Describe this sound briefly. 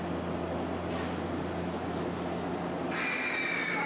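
Train at a station platform.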